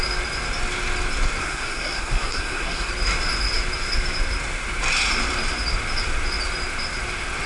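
Container crane's operator cab and trolley machinery running as the cab travels over the ship: a steady low rumble with a thin high-pitched whine that comes and goes, and a single knock about five seconds in.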